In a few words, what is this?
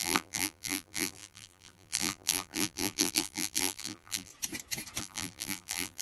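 vegetable peeler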